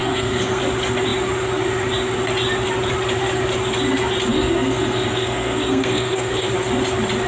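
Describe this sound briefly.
A small brush scrubbing a watch movement part held in tweezers in a metal tin of cleaning liquid: light scratching with many faint clicks. A steady hum runs underneath.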